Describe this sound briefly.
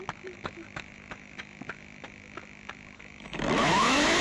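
Small radio-controlled car driving on a rough road, the camera riding on it.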